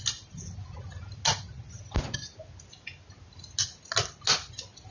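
Light, irregular clicks of a thin shutter plate and blade parts being pressed into place in a Nikon D7000's shutter box by gloved fingers, about six in all, the sharpest a little after two seconds in.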